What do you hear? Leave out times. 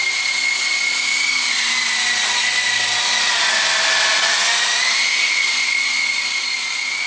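Small model helicopter's electric motor and spinning rotors making a steady high-pitched whine.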